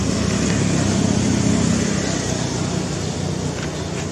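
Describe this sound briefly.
A road vehicle passing.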